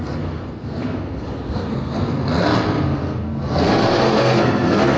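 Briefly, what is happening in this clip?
Monster truck's supercharged V8 revving up and down, swelling loud several times in a row.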